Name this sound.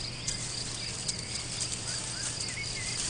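insect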